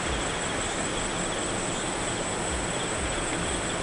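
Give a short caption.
Steady rushing of a mountain stream, with an insect's high, steady buzz running over it.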